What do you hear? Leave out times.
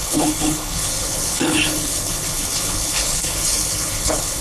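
A steel ladle stirring thick dal in a stainless steel pot, with scattered metal-on-metal clinks and scrapes against the pot.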